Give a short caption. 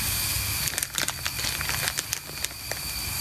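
Burgers and hot dogs sizzling over charcoal on a kettle grill.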